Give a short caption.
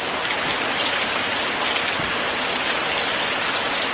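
Steady rain: an even hiss dotted with small drop ticks.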